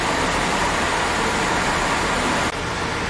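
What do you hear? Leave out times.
Diesel train engine running steadily and loudly.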